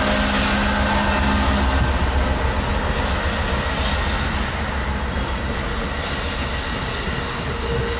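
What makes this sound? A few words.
passenger train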